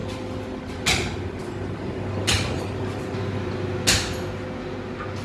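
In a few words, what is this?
lathe tool post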